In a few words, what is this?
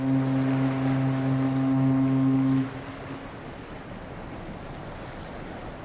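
ship horn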